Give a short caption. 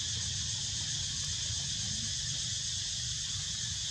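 Steady chorus of insects, a continuous high-pitched buzz that holds an even level throughout, with a low rumble underneath.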